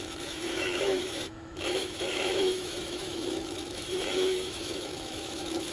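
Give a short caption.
Wood lathe running with a steady hum while a turning gouge cuts into a spinning walnut-and-epoxy vase blank.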